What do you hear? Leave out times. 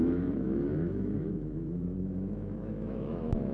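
Scramble motorcycle engines revving up and down as the bikes race past, more than one at once.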